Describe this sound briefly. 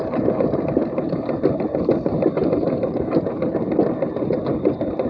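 A 4-inch scale McLaren steam traction engine running as it is driven along, making a steady, rapid mechanical chatter with a few sharper knocks.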